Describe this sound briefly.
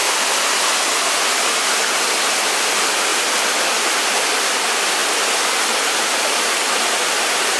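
Small forest waterfall pouring into a rocky plunge pool: a steady rush of falling water.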